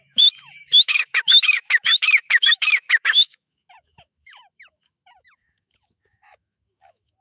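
Grey francolin calling: a fast run of repeated high call notes, about five a second, lasting about three seconds, followed by faint scattered chirps.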